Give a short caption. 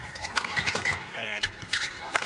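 Badminton rally: the shuttlecock is hit back and forth with sharp racket strikes and quick footwork on the court, under a crowd that shouts and cheers in swells.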